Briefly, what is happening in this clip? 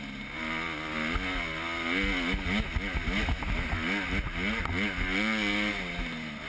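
Dirt bike engine revving up and down as the throttle is opened and closed, pitch rising and falling again and again, with rough rumble and wind noise on the helmet-mounted microphone.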